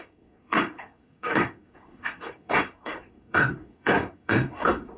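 Plastic game cups clacking against each other and the tabletop as they are stacked in a hurry, about fifteen quick knocks. Near the end a desk service bell is slapped once and rings on.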